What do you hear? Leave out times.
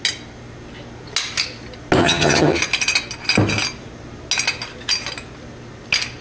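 Small metal parts and hand tools handled at a workbench.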